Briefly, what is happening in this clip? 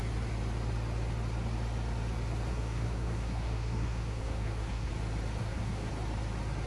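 A car driving at a steady pace, with steady engine hum and road rumble.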